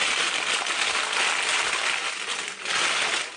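White packing paper crinkling and rustling as it is pulled off glass candlesticks by hand, in several rustles with a short lull about two and a half seconds in.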